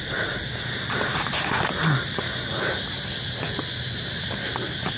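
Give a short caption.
Footsteps crunching on dry leaves, twigs and brush as a person walks through undergrowth.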